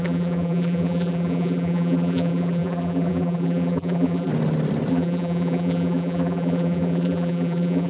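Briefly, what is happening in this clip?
A small motor driving the fishing kayak, running with a steady hum.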